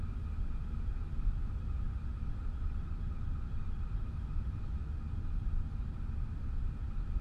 Kelton Street, Boston, MA, USA - Ringer Park Behind Lewis & Gordon Center
Recorded with Zoom H1, equalized in Audacity. An air conditioning fan drones along with birds, an airplane, and rustling trees.